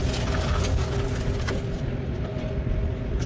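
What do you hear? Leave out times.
Scattered clicks and light metallic rattles of computer hardware being handled as a motherboard and its CPU cooler are taken off and swapped, over a steady low hum.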